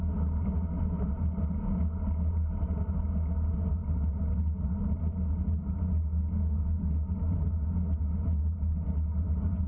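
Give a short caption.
Steady wind buffeting and road rumble on a bicycle-mounted camera at racing speed: a loud, deep, unbroken rumble with a constant hum above it.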